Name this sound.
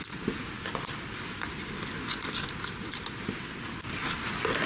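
paper handling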